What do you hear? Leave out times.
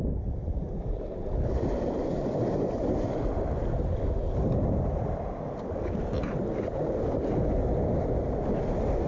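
Wind buffeting the microphone: a steady, loud low rumble without any distinct tone or rhythm.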